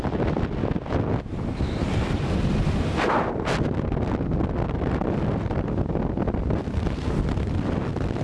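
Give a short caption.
Wind rushing over a body-worn camera's microphone during a descent under an open parachute canopy.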